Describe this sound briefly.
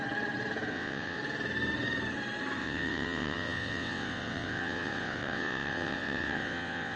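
Electric drill running under load as it drills out a bronze thru-hull fitting from outside the hull: a steady motor whine whose pitch dips and recovers now and then as the bit bites.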